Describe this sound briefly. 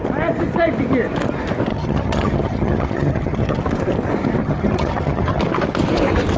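Footsteps of several people running past, an irregular patter of shoes striking the road, with faint voices in the background.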